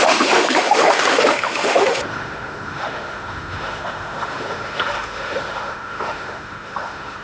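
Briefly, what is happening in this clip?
Mountain stream water running over rocks, heard in several takes of differing loudness that switch suddenly.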